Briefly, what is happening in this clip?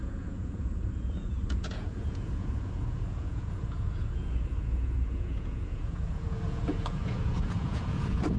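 Steady low rumble of wind and handling on the microphone, broken by sharp thumps.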